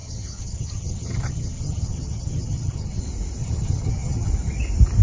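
Insects buzzing steadily in a high register over a low rumbling background, with a few soft thumps near the end.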